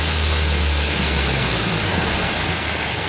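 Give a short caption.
Boat engine throttling back, its drone falling in pitch and fading as the boat slows from about 22 to 6 mph, leaving a steady rush of wind and water noise.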